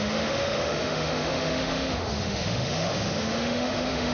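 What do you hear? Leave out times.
Engine of a big-tyred mud-bogging vehicle driving through a mud pit, its tyres churning mud.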